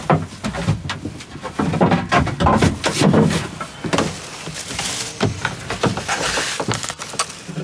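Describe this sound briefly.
Handling noises in a boat's cabin: scattered knocks, clicks and rustles as gear is moved and the engine compartment is opened and the fuel tank reached.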